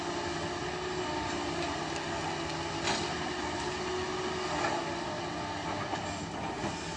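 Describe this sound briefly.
Doosan crawler excavator's diesel engine running steadily, its pitch wavering as the hydraulics work, with rocks and gravel crashing into a steel tipper-truck bed several times as the bucket is dumped.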